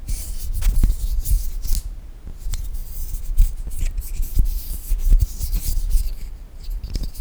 Sound effects > Objects / House appliances
Subject : Sounds of bic mini lighter. Handling noise and opening the gas, rotating the flint etc... Date YMD : 2025 06 08 Location : Albi 81000 Tarn Occitanie France. Indoors Hardware : Tascam FR-AV2, Rode NT5. Weather : Night time Processing : Trimmed in Audacity.
handling, lighter, Mono